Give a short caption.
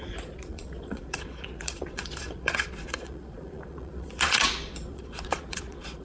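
Small clear plastic cup and its snap-on lid handled while a plastic chopstick pokes inside to get a gummy candy out: scattered light clicks and taps.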